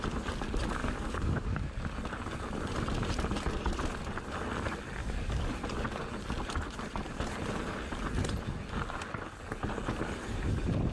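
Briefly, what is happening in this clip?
Wind buffeting the microphone: a continuous low rumbling rush that swells and dips.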